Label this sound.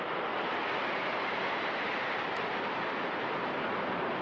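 jet aircraft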